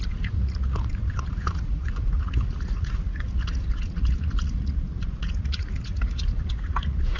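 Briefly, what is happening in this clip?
Raccoon chewing and crunching dry kibble and peanuts close to the microphone: a continuous run of small, irregular crunches and smacks.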